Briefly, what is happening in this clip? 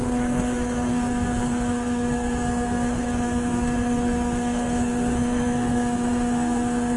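Electric motor and propeller of an AXN Floater Jet RC foam plane whining steadily, heard from the camera on board, over a rush of wind.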